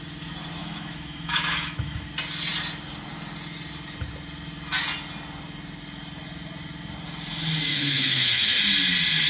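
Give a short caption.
ADM model railway turntable's drive motor humming steadily as the deck turns.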